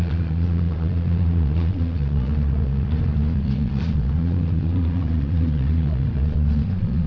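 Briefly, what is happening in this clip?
Double-decker bus running, heard from inside on the upper deck: a heavy low rumble with a drivetrain whine that rises in pitch as the bus pulls away and falls as it slows, several times over, and scattered short rattles.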